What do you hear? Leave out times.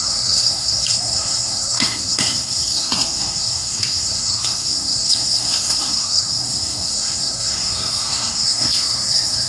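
A steady chorus of insects chirring, with a fast pulsing texture throughout. Scattered short clinks of a metal spoon against a ceramic plate sound over it.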